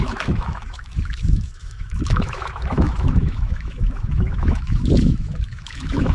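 Wooden canoe paddle stroking through river water, with water splashing and trickling against the canoe, a stroke about every second.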